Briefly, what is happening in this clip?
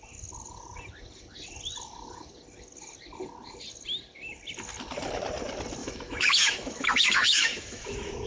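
Wild birds calling in the bush.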